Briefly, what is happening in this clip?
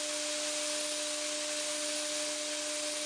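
High-speed built-in spindle of a Hwacheon SIRIUS-UL+ vertical machining center milling hardened SKD11 tool steel (HRC58) with a small ball end mill: a steady hiss of the nozzle's blast over a steady whining tone.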